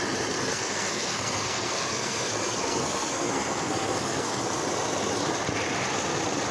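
Tubewell outlet pipe running at full flow, a heavy jet of water gushing into a concrete tank with a loud, steady rush.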